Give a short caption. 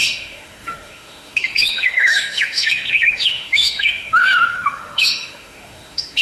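Budgerigars chattering and warbling: a fast, continuous run of short chirps, squeaks and clicks in clusters with brief gaps.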